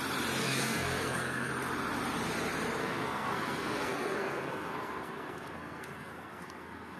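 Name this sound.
car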